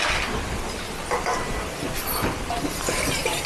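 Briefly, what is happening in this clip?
Water being poured into a pan to make sugar syrup: faint dripping and splashing.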